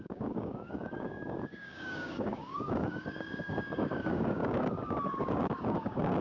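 Police car siren in wail mode, rising and falling in long slow sweeps, over the cruiser's engine and road noise during a pursuit.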